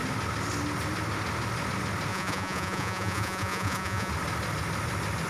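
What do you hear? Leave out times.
Diesel coach engine idling steadily, heard through its open rear engine bay.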